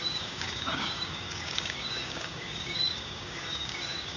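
A night chorus of short, high chirps repeating about twice a second over a steady low hiss.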